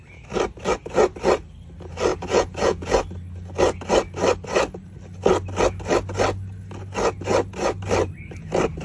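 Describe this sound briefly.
A coconut half is scraped by hand against the blade of a wooden coconut-grating stool.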